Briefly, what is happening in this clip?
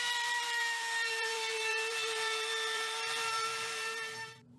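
Light handling of wood.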